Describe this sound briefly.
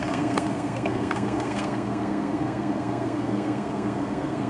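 Steady mechanical hum of a stainless-steel pasta-roller machine running as sambosa dough is fed through its rollers.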